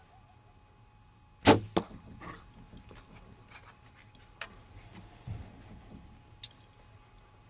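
A bow shot: a sharp, loud crack as the arrow is released, a second crack about a third of a second later, then soft rustling and a couple of small clicks.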